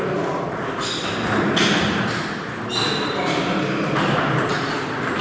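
Table tennis point: the celluloid ball clicking off rubber bats and the table, the hits coming about a second apart from just over half a second in.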